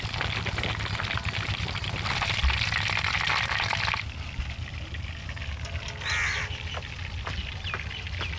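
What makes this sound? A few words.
frying oil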